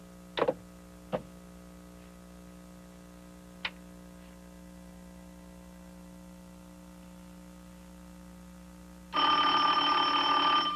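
A desk telephone's bell rings once, about a second and a half long, near the end. A few short clicks come before it and just after it, over a faint steady hum.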